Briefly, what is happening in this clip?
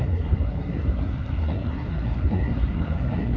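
JR Central 313-series electric train running at speed, heard from the leading car: a steady low rumble with a faint steady whine, and frequent clicks of the wheels over rail joints.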